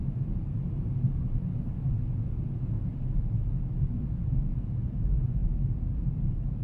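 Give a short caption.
Steady low rumble of a Boeing 777-300ER in flight, heard inside the passenger cabin: engine and airflow noise.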